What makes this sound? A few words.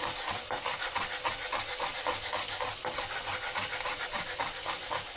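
chopping and frying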